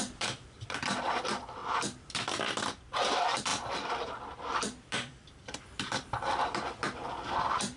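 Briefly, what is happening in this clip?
Fingerboard rolling back and forth on a wooden desktop, its tiny wheels making a scraping rattle, broken again and again by sharp clacks as the board is popped and slapped down onto the wood.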